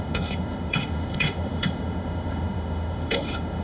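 A fork clinking and scraping against a plate while picking up salad: about six short, sharp taps, the loudest about one and a half seconds in.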